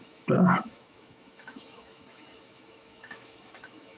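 A short, loud bump about half a second in, then faint, scattered small clicks and taps from computer input.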